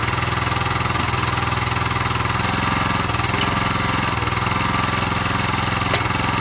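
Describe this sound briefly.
Small engine running at a steady speed while a Kellfri towable backhoe digs soil with its bucket.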